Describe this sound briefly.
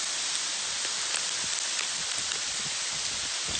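Hailstorm: hail falling steadily on the forest floor and pine branches, a constant hiss dotted with sharp ticks of single stones striking.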